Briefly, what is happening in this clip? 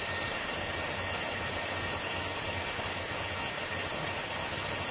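Banner American EasyLam 27-inch roll laminator running, its motor turning the rollers as a starter card feeds through, a steady mechanical hum.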